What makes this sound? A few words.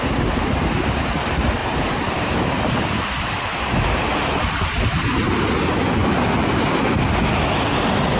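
river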